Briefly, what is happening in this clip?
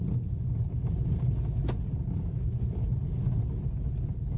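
Car driving over a rough dirt track, heard from inside the car.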